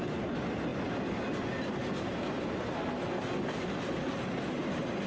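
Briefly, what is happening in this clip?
Cars of a Norfolk Southern mixed freight train rolling past close by: a steady rumble of steel wheels on the rails.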